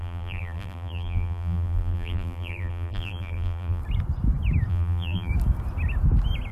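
A bird calling over and over in short, curved chirps, about two a second. Beneath it runs a heavy, uneven low rumble on the microphone.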